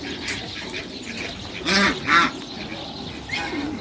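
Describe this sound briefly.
Geese calling.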